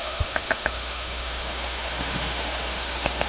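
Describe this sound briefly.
Noodles stir-fried in a wok over a high gas flame: a steady hiss of frying, with frequent sharp clanks and scrapes of a metal ladle and utensil against the wok.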